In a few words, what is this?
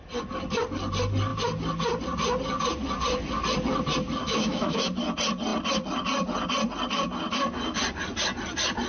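wood rasp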